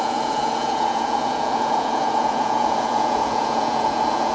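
Electric hot-air popcorn popper running: a steady whoosh from its fan and heater blowing hot air through the kernels while they heat up, none of them popping yet.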